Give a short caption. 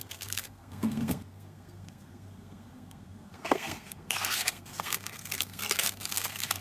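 Plastic packaging and wrapped washi tape rolls rustling and crinkling as they are handled and packed, with cardboard scraping, in irregular bursts.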